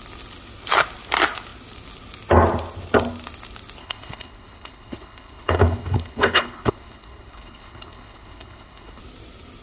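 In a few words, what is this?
sizzling food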